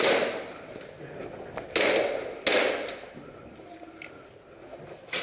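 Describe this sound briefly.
Airsoft gunfire.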